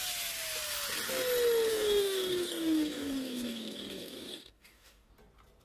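Handheld angle grinder with a sanding disc on the edge of a ceramic tile, its motor winding down: the whine falls steadily in pitch over about four seconds under a loud grinding hiss. The sound cuts off abruptly about four and a half seconds in, leaving only a few faint clicks.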